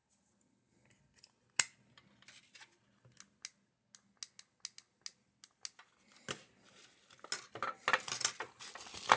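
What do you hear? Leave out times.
Sharp plastic clicks and snaps from handling a small battery-powered LED motion-sensor lamp: its battery cover and AAA batteries.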